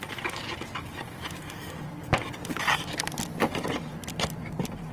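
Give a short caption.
Handling noise.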